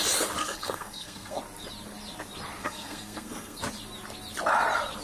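A hen clucking in the background, with one call at the start and another near the end, over soft chewing and the squelch of fingers mixing rice into curry.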